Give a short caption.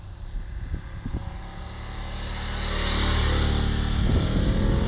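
BMW F850GS parallel-twin motorcycle engine running as the bike rides past.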